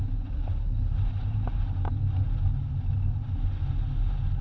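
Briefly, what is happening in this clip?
Steady low rumble of wind buffeting the microphone and water rushing past the hull of a racing yacht sailing heeled over at speed, with scattered faint clicks.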